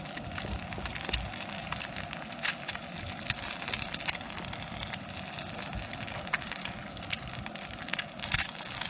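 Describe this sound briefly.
Eggs frying in oil in a nonstick pan, sizzling and crackling steadily.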